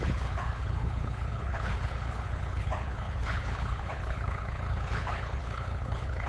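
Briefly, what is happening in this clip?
An engine idling steadily: a continuous low rumble with a steady higher whine running through it.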